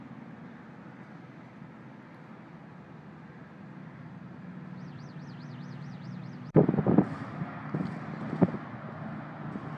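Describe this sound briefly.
Outdoor roadside ambience: a steady hum of distant traffic.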